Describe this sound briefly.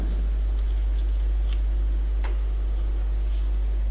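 Steady low hum.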